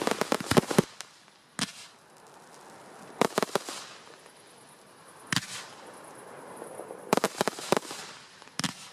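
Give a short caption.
Fireworks display: an irregular run of sharp bangs and crackles, some in dense rapid clusters.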